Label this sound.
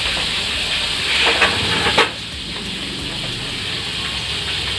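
rooster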